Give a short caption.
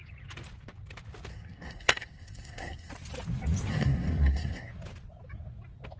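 Hands-on work noises at a battery pack's metal case.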